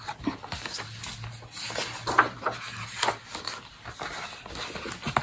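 Paper page of a hardcover picture book being turned by hand: faint, irregular rustling and sliding strokes of paper against paper.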